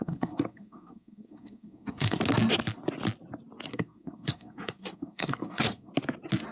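Handling noise from an iPod Touch being moved and propped into place while recording: irregular clicks, knocks and rustling close to its microphone, starting about one and a half seconds in.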